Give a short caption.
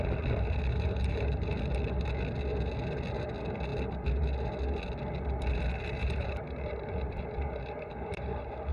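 Riding noise picked up by a handlebar-mounted camera on a moving cyclocross bike on slick 30 mm road tyres: steady wind buffeting and road rumble, with the hum of the tyres on asphalt and scattered small rattles and clicks from the bars.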